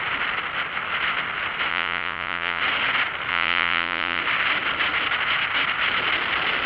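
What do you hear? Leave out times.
Steady rushing ride noise of a velomobile rolling along the road, from its tyres and the air rushing past.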